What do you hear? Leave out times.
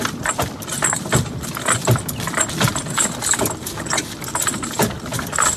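Heavy draft horse pulling a wooden shaft cart at a walk on a dirt track: irregular metallic jangling of the harness chains and clattering of the cart over a low rumble, with hoof falls mixed in.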